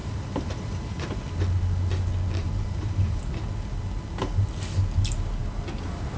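Close-up chewing of a mouthful of taco salad, with scattered wet mouth clicks and smacks over a low rumble, and a sharper smack near the end.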